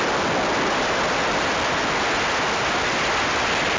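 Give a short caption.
Steady loud rush of wind over the microphone from a moving car, mixed with road noise.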